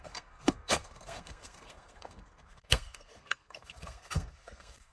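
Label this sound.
power screwdriver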